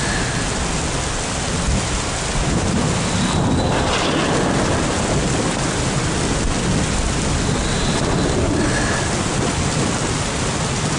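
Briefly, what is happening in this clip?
Steady rain falling during a thunderstorm, with thunder rumbling.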